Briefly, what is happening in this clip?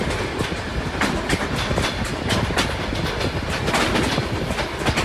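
Train running along the tracks, heard from inside the carriage, with wheels clacking over rail joints.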